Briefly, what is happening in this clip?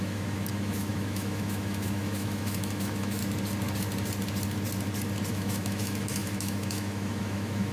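Cucumber being sliced on a handheld plastic mandoline slicer.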